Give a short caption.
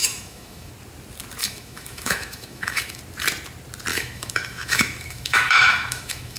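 A thin clear plastic container of green clay being handled and opened.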